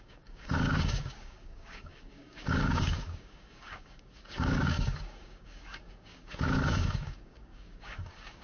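Small two-stroke engine of a motorised mountain bike being pull-started cold with the choke on: four tugs on the recoil starter about two seconds apart, each turning the engine over for about a second and fading without the engine catching.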